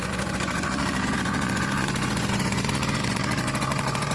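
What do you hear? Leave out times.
Homemade motorcycle's small air-cooled engine running steadily at a constant speed.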